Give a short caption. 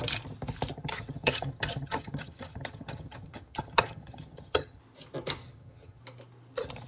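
A spoon scraping and knocking against a cooking pot as ginger-garlic paste is stirred into frying onions, with a sizzle beneath.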